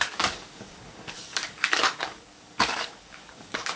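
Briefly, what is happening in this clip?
Wrapper of a chocolate surprise egg crinkling and rustling as it is unwrapped by hand, in irregular bursts with scattered small clicks.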